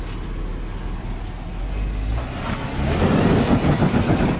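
Off-road vehicle's engine running low and steady, then revving hard from about two and a half seconds in as it tries to climb a rock obstacle. The revving cuts off abruptly near the end.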